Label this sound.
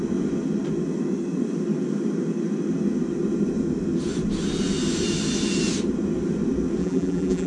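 power drill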